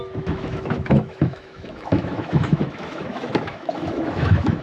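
Irregular knocks and thuds aboard a small fishing boat, with a ringing tone that fades out about two seconds in.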